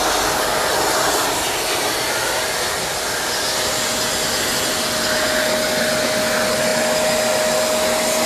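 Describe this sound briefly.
Wet-pickup vacuum's motor running steadily with a high whine over a rushing hiss of suction, drawing water from a soaked rug.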